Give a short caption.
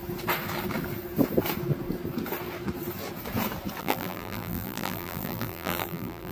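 Cast net being lifted and shaken over a wooden deck to empty it of fish: its weighted bottom line knocks and rattles on the boards in scattered, irregular knocks.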